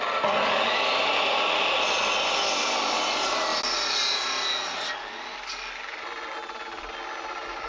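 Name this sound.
chisel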